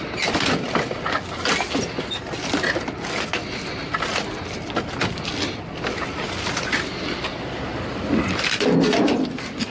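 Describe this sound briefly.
Plastic trash bags rustling and crinkling as a gloved hand digs through garbage in a dumpster, with many short crackles, clicks and knocks.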